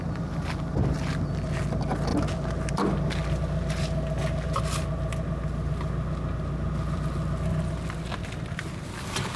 City of Chicago recycling bins - recycling on World Listening Day
World Listening Day, taking bags of recyclable waste out of car, tossing into large city dumpsters near Chicago Center for Green Technology, WLD
Chicago, IL, USA